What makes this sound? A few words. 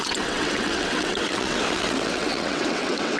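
river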